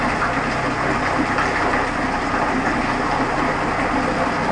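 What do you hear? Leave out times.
Steady rushing splash of a small waterfall falling in three thin streams from spouts onto the rocks below, with a faint low hum beneath it.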